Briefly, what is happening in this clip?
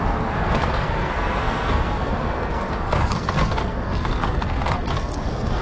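Steady rushing of wind and road noise from riding an Elliptigo elliptical bike uphill.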